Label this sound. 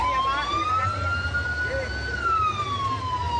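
siren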